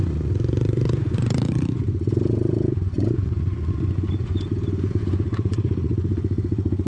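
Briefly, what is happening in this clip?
A 110cc four-stroke single-cylinder pit bike engine running steadily under throttle on a dirt trail, heard close up from the bike itself, with loose rattles and gravel clatter.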